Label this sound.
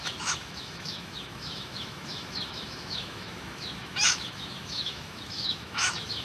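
animal chorus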